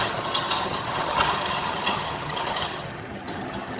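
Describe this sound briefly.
Light scratching and ticking of a marker drawn along vinyl plank flooring, mixed with the handling rustle of a tape measure.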